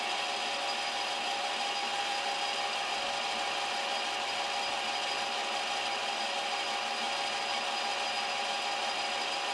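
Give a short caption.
Metal lathe running at a steady speed with a constant whine while a single-point turning tool cuts along the outside of a metal shotgun muzzle-brake blank.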